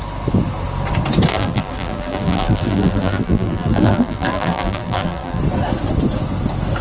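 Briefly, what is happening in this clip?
Diesel engines of a tractor and a backhoe loader idling, a steady low hum.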